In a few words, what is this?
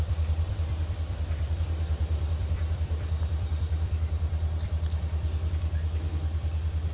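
diesel locomotive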